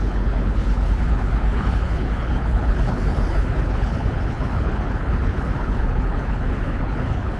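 Steady city street ambience: a constant low traffic rumble with no distinct events.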